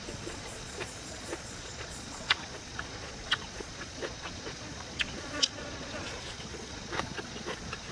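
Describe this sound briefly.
Eating sounds: irregular sharp clicks and smacks of chewing and chopsticks, over a steady high-pitched insect drone.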